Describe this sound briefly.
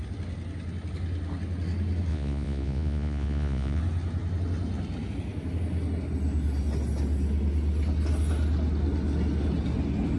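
Diesel freight train passing.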